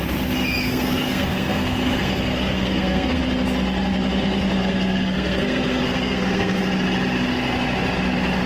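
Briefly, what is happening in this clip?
Passenger train coaches rolling past at close range: a steady, loud rumble of wheels on rail.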